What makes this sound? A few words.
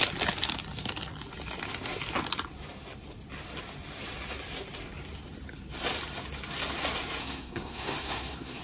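snack wrapper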